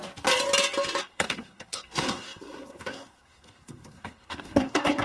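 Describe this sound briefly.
Metal cooking pots, a lid and a skillet clattering and clanking together, with brief ringing, as they are grabbed up on a tabletop and carried off in a hurry.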